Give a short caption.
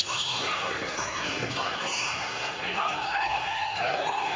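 Handball match sounds in a large sports hall: the ball bouncing on the court floor with sharp knocks, short high shoe squeaks, and players shouting, all echoing in the hall.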